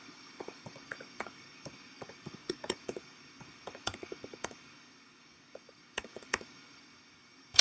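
Computer keyboard typing: irregular key clicks over a faint hiss, then one much louder keystroke near the end.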